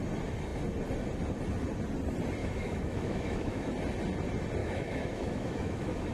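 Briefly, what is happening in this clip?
Mumbai suburban local train running along the track: a loud, steady rumble of wheels and carriages.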